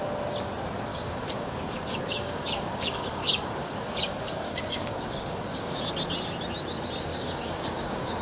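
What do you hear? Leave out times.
Small finches at a seed feeder calling, lesser goldfinches by their look.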